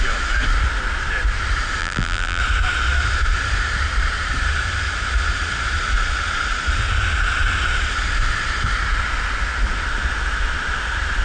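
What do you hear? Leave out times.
Steady rush of muddy flash-flood water pouring down a sandstone waterfall, under a low wind rumble on the microphone.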